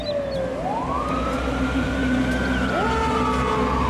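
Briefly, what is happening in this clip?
Fire engine sirens wailing.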